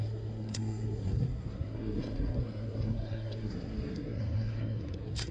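Wind buffeting the microphone: a steady low rumble. Two short sharp clicks cut through it, one about a second in and one near the end.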